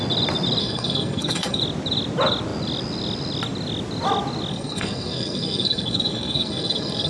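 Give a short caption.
Night insects chirping.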